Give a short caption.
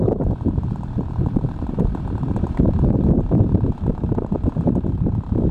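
Magnum XLS-61A two-stroke glow engine on a model airplane running steadily with its propeller spinning, mixed with wind buffeting on the microphone.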